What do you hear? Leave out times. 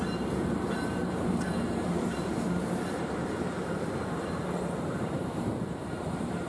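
Amtrak Pacific Surfliner passenger train running past close by: a steady, loud rumble of the bi-level cars on the rails, with a low diesel engine drone underneath.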